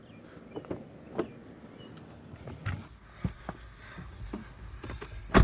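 Scattered knocks and rustling of a person getting into a parked SUV, with a low rumble of handling noise in the second half. One sharp, loud knock comes right at the end, like a car door shutting.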